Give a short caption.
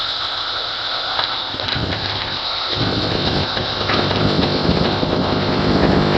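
Heavy wind noise on the microphone of a moving vehicle.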